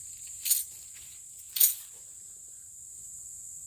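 Steady high-pitched drone of insects. Two short scuffs or rustles break over it, about a second apart, the second the louder.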